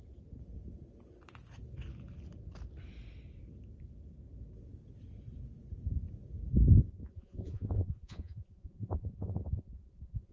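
Low rumbling noise close to the microphone, with scattered small clicks and rustles and a heavy low thump about seven seconds in: handling and movement noise at the camera.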